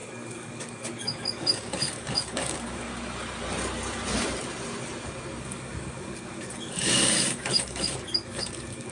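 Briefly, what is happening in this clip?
Industrial lockstitch sewing machine stitching a velcro strip onto an apron strap.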